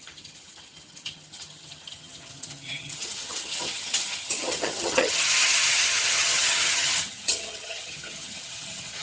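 Masala frying in a kadai, with a few light spoon clicks at first. About five seconds in, water is poured into the hot pan and the sizzling turns loud, then drops off suddenly and carries on as a quieter steady sizzle.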